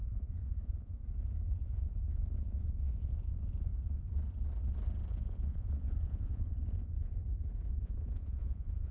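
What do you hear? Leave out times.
Storm-force wind buffeting the microphone in a heavy, steady rumble, over the rush of a rough sea and a ship's churning wake.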